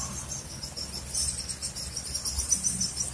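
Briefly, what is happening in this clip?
Insects chirping.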